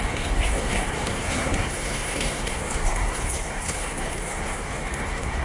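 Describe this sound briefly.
Heavy rain pouring steadily.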